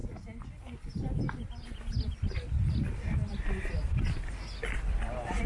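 Background chatter of nearby tourists outdoors, faint and indistinct, over low irregular thumps and rumble.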